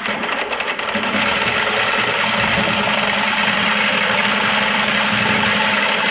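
Industrial lockstitch sewing machine starting up and running steadily as it stitches a fabric loop in place, faint and even.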